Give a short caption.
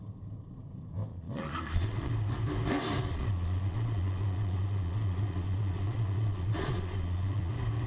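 CRA Sportsman stock car's V8 engine, heard from inside the cockpit.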